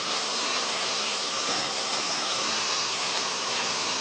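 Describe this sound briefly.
Brown floodwater rushing and churning over a river weir, a river in spate from typhoon rain; a loud, steady rush of water that starts abruptly a moment in.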